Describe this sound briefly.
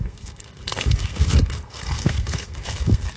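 Clear plastic bag of small phone repair tools crinkling as it is handled and opened, with soft knocks of handling mixed in.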